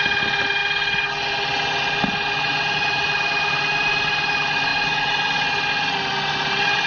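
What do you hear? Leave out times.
DIY 18 V electric outboard, an HRS 775 brushed cordless-drill motor and gearbox turning an APC 8x4 model aircraft propeller, whining steadily.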